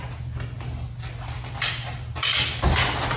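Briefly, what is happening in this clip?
A few light knocks, taps and rustles from a person climbing onto a full-suspension mountain bike and bracing a hand against a metal garage door.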